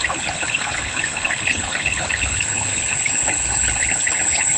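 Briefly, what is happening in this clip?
Water trickling and dribbling steadily, with many small splashy ticks, and a thin steady high-pitched tone above it.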